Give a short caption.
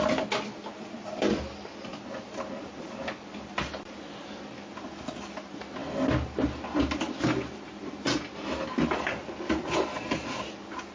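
Knocks, clunks and rattles of a record player's autochanger mechanism being handled and lowered into its case.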